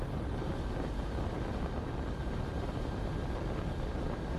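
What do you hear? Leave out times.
Kawasaki ZZR250 motorcycle fitted with a Ninja 250R parallel-twin engine, heard from the rider's seat.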